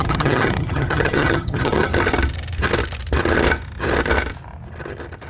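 A dog making rhythmic rasping, scratching noises, roughly two a second, that fade away near the end.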